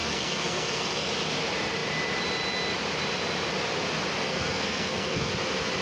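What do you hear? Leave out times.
Steady loud rushing noise, even and unbroken.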